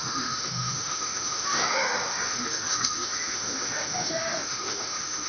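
Mutton keema vadas deep-frying in hot oil: a steady sizzle and bubbling with a few faint pops.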